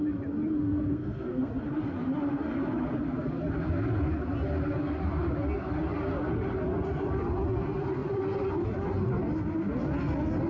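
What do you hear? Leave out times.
Several autograss special racing buggies lapping a dirt oval, their engines revving hard. The overlapping engine notes rise and fall in pitch without a break as the cars accelerate, lift and pass.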